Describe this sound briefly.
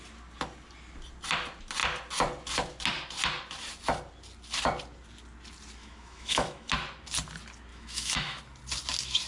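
Chef's knife cutting a red onion on a wooden cutting board: irregular knife strikes on the board.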